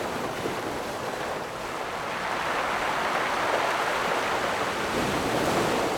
鐵堡, Nangan Township - On the rocky coast
Sound wave, On the rocky coast
Zoom H6 +Rode NT4